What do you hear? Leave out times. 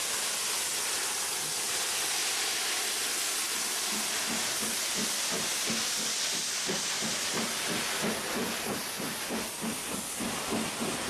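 British Railways Standard Class 9F 2-10-0 steam locomotive working a goods train away with a steady rhythm of exhaust beats over loud steam hiss.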